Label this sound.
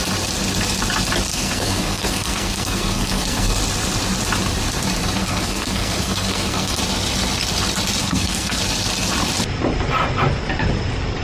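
frying food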